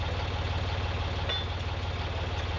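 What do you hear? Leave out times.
Engine idling steadily with an even low throb.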